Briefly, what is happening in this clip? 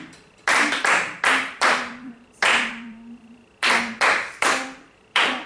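A group of choir singers clapping a rhythm together in unison: about a dozen sharp claps at uneven spacing, following the rhythm of the words of the passage they are learning.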